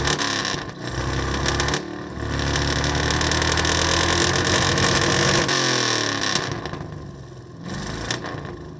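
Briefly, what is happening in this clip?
A 1987 Chevy Scottsdale pickup's engine, run for the first time in a while, revved up and down over and over.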